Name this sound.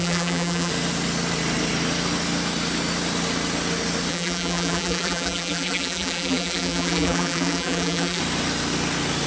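sawmill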